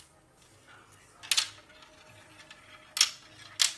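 Marbles clattering down a plastic marble run, rattling through its tubes and chutes: three sharp clatters, about one and a half seconds in and twice near the end.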